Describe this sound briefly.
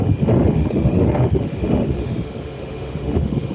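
Yamaha scooter riding along a gravel road: engine, tyre and wind noise, rough and loud with frequent bumps.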